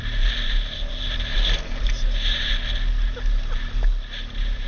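BMW R1200GS flat-twin engine running at low speed as the motorcycle rides a gravel track, with tyre and gravel noise and a few short clicks of stones.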